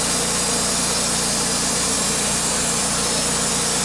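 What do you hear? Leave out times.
Wood-Mizer hydraulic band sawmill sawing through a large oak log. The engine runs steadily under load while the band blade hisses through the wood.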